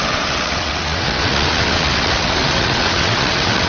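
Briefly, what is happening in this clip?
Steady rushing of a small cascade of water falling into a pond, with a low rumble underneath.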